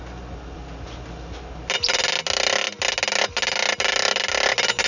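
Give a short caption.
Metal meat mallet pounding a plastic-wrapped chicken breast flat on a plastic cutting board.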